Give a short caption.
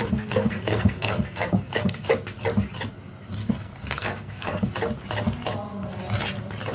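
A utensil stirring and scraping thick Oreo chocolate cake batter around a glass bowl in quick, irregular strokes.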